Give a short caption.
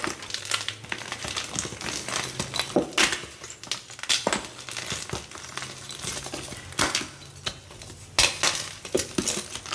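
Blocks of Z Athletic gym chalk (magnesium carbonate) crushed and crumbled between the fingers: an extra-crunchy run of crackles and crunches, with sharper snaps as chunks break apart, several times over.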